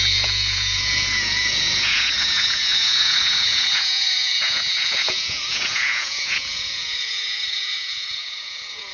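Zipline trolley pulleys running fast along the steel cable with wind rush: a steady high whir and hiss that fades over the last few seconds as the rider slows toward the end of the line.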